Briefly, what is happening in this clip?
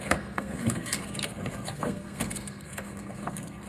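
Handling of a cardboard box and plastic-wrapped batteries: scattered rustles and clicks.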